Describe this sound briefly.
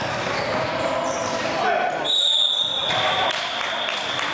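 Basketball game in a large echoing gym: the ball bouncing on the court, sneakers squeaking, and players calling out to each other throughout.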